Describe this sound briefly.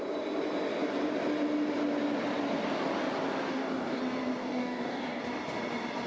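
DB class 143 electric locomotive hauling double-deck coaches past.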